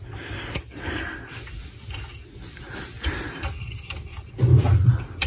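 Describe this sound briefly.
Scattered light metallic clicks and scraping of a hand tool working a small pin and nut loose on the rear brake arm of a small ATV.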